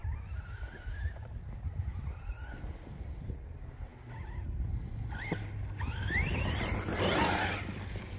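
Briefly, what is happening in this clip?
Brushless motor of an Arrma Notorious RC truck (Spektrum Firma 4074 2050Kv on 6S) whining as the truck accelerates in bursts across grass, its pitch rising with each run.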